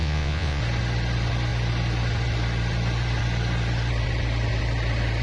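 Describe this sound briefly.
Boat engine running steadily as the boat cruises along, with water and wind wash over it; the engine's hum shifts in pitch a few times.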